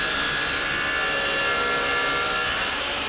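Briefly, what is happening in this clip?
Electric metal-cutting circular saw cutting through a steel cantilever tube for overhead railway line, a steady ringing grind as the lever-fed blade works through the tube.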